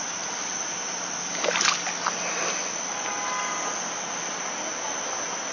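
Crickets trilling, a steady high-pitched drone, with a brief rustling clatter about one and a half seconds in.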